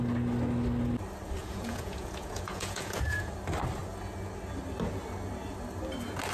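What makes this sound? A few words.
pots and utensils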